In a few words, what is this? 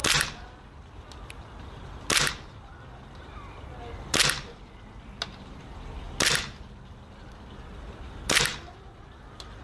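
airsoft pistol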